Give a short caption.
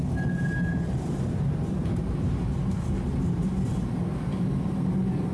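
Electric streetcar running along its rails, heard from inside the car: a steady low rumble and hum from the motors and wheels.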